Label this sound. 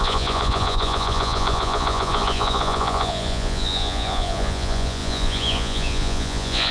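camera autofocus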